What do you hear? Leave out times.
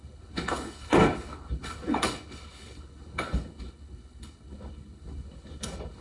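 Balloons being handled and pressed against a wall while one is fixed in place: scattered rustles and knocks.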